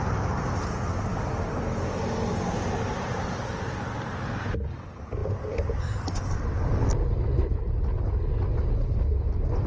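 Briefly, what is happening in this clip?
Road traffic passing a stopped bicycle at an intersection.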